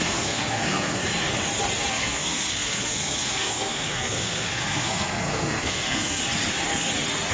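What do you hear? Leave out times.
Automatic vertical bottle packing machine running.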